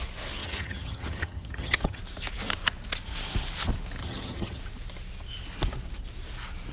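Rustling and handling of papers and a book at a lectern microphone, with a few sharp clicks and knocks scattered through.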